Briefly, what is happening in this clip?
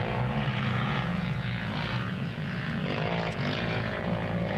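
Racing quad (ATV) engines running hard as riders pass along a harescramble course, the pitch rising and falling with the throttle.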